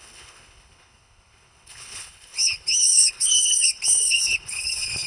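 A wild rabbit, seized by a lurcher, screaming in distress: a run of short, high-pitched squeals, about two a second, starting about halfway in.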